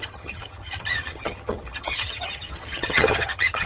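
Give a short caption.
Kakariki parakeets' wings flapping as they take off and fly low.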